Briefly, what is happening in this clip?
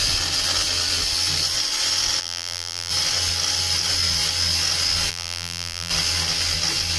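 Angle grinder running steadily against a fiberglass panel, an even high-pitched grinding hiss.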